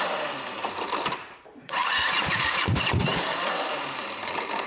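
Honda CX500 V-twin being cranked on its electric starter in two long bursts, with a short break about one and a half seconds in, the engine not running on its own. The starter is misbehaving and getting worse after being run a little long and getting hot.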